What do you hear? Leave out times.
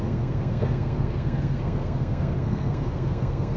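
Cabin of a 2009 NABI 416.15 transit bus, heard from near the back: the diesel engine's steady low drone, with light rattles from the interior. For most of it the bus is stopped at a red light, so the engine is idling.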